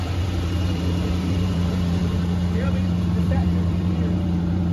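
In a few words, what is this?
car engine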